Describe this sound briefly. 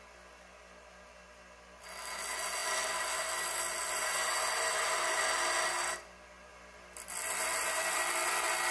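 Bench grinder wheel grinding excess weld bead off a welded shift lever, dressing the weld down: several long spells of hard grinding.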